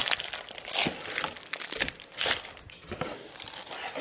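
Foil pouches crinkling as they are handled and pulled out of a cardboard box, in irregular crackly bursts.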